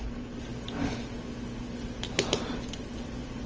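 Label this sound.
plastic toy parts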